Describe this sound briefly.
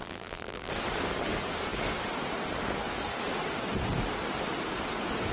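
Heavy hurricane rain and gusting wind, a steady rushing noise.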